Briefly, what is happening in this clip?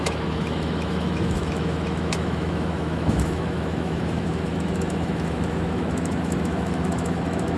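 Steady road and engine drone heard inside a car's cabin on the highway.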